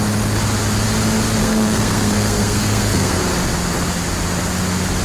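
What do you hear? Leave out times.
Onboard sound of an FMS Bf-109 electric RC warbird in flight: the motor and propeller hum under loud wind rush on the camera.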